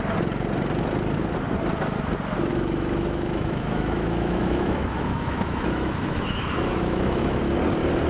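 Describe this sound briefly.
A go-kart's small engine running continuously under power, recorded onboard the kart, as it laps the track.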